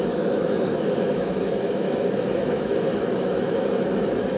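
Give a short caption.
Forge running with a loud, low, steady rush while a knife blade heats inside it for annealing.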